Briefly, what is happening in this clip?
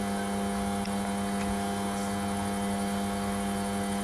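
A steady electrical hum: one low buzzing tone with a stack of overtones, unchanging in pitch and level.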